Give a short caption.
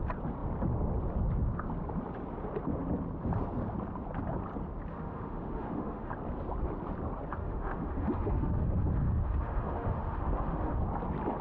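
Water rushing and splashing along the hull of a surfski under way in choppy sea, with paddle blades dipping and spray slapping close to the microphone, and a low rumble of wind on the microphone.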